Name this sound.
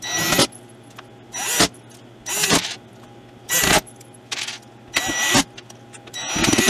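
electric screwdriver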